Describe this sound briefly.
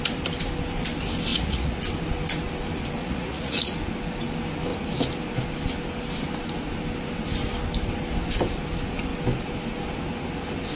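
Eating by hand: crab being picked apart and chewed.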